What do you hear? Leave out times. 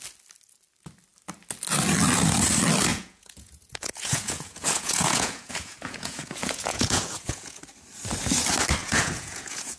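Packaging being unwrapped by hand: plastic wrap crinkling and tearing and cardboard box flaps being handled, in irregular bursts.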